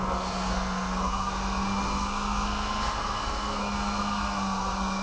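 Volkswagen Passat's engine held at steady high revs while its front wheels spin in place on the asphalt in a burnout, the car held back by a rope so it cannot move off.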